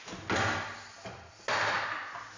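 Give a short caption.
Table saw's aluminium rip fence being slid along its rail and knocked into position by hand.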